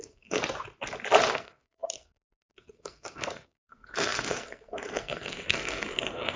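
Clear plastic bag crinkling in irregular bursts as hands handle it.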